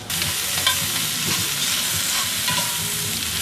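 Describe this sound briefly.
Bacon pieces sizzling in a cast-iron skillet while being stirred with metal tongs, with a few clicks of the tongs against the pan.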